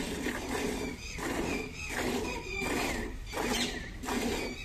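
Buffalo being milked by hand: jets of milk hissing into a pail, one spurt with each squeeze, in a steady rhythm of about three every two seconds.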